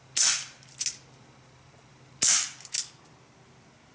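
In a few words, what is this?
BB pistol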